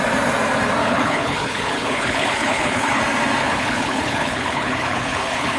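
Handheld gas blowtorch running with a steady hissing roar as its flame scorches wood, with a slight rise and fall in its tone about one and a half seconds in.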